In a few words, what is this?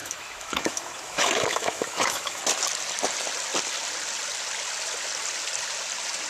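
creek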